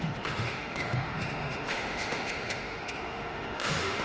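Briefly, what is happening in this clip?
Badminton rackets striking the shuttlecock in a fast doubles rally.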